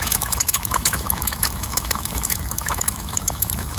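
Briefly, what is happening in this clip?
Eggs frying in oil in a cast-iron skillet on a hot wood stove.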